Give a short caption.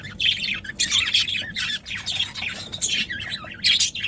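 Pet budgerigars chirping and chattering in a cage in quick, broken runs of high notes with short pauses.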